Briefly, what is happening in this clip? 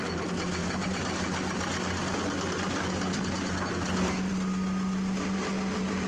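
Caterpillar 336D excavator's diesel engine running steadily under load, with a few faint knocks as dirt and rock are dumped into a dump truck's steel bed.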